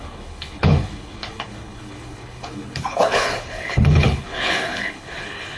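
Two dull thuds during pull-ups on a doorway pull-up bar: a sharp, loud one about a second in, then another about four seconds in as he drops from the bar to the floor. Hard breaths come around the second thud.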